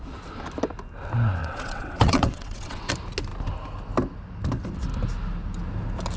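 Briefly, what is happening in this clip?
Items from a curbside junk pile being grabbed, shifted and tossed: an irregular string of knocks, clatters and rustles.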